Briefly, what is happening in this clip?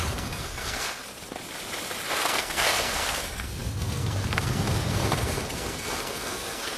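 Skis hissing and scraping over groomed, packed snow during a descent, with wind buffeting the camera microphone in low rumbling gusts. The sound swells and fades several times.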